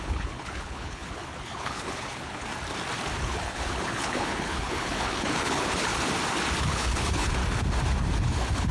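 Small sea waves lapping and splashing against shoreline rocks, a hiss of water that swells about halfway through. Wind buffets the microphone in gusts, heavier near the end.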